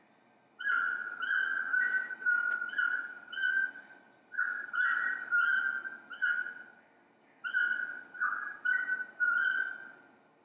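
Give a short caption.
Whistling: short, clear notes at nearly one pitch, in quick phrases of three to five with short pauses between.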